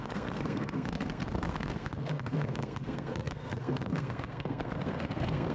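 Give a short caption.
Firecrackers bursting on the road, a dense, continuous crackle of sharp pops in quick succession.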